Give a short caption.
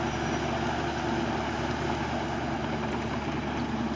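Yanmar YM 348A tractor's diesel engine running steadily.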